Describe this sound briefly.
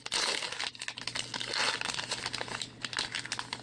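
A 2020 Topps Gypsy Queen trading card pack wrapper being torn open and crinkled by hand: a dense run of quick crackles.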